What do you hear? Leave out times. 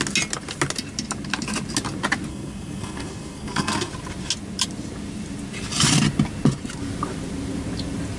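Chopsticks clicking and scraping against a wide metal plate and a plastic food container as a cockle-and-chive topping is tipped onto rice and mixed in: many quick, sharp clinks.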